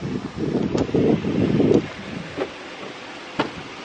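Wind buffeting the camera microphone in gusts for about two seconds, then dying down to a quieter background broken by a couple of sharp clicks.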